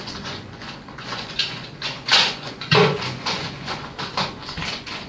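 Clear plastic packaging crinkling and rustling in short, irregular bursts as a bicycle chain wear gauge is pulled out of its bag, with a light knock about three seconds in.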